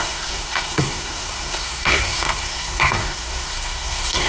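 Chicken pieces with onions, garlic and ginger sizzling in a metal pot as a wooden spatula stirs them. The spatula knocks against the pot about every second, each knock with a short ring.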